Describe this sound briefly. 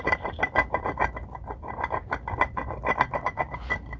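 Old water pump from a BMW E70 X5 4.8 V8, turned by hand at its pulley, grinding and clicking in a rapid, uneven run of ticks over a faint high squeal. This is a noise the pump is not supposed to make, the sign of the failed old pump, where the new one turns silently.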